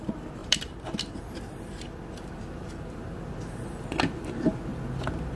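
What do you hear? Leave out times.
Hard plastic back cover of a Jumper T18 Pro RC transmitter being handled and fitted back on: irregular clicks, taps and light rattles of plastic parts.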